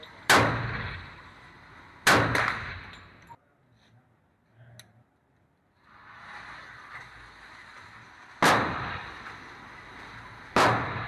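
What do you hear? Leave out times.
Semi-automatic pistol firing at an indoor range.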